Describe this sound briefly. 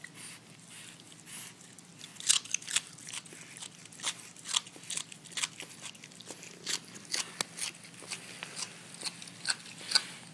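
Virginia opossum chewing broccoli with its mouth open.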